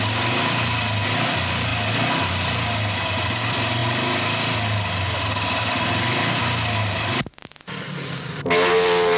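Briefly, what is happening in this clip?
Single-cylinder speedway motorcycle engine running steadily at a fast idle.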